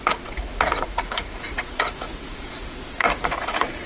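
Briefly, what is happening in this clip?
Small irregular clicks and taps of a screwdriver driving M3 machine screws into a CPU cooler's metal mounting bracket on a motherboard.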